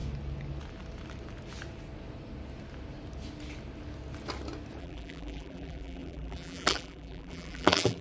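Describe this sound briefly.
A few sharp clicks and knocks from hands working over a table.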